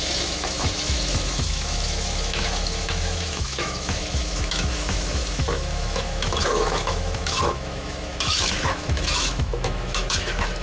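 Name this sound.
frying onions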